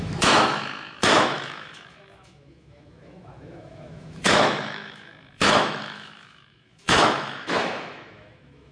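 HK MP5 9mm submachine gun fired in semi-auto, single shots: five sharp reports at uneven spacing, each ringing off briefly, with a fainter report just after the last.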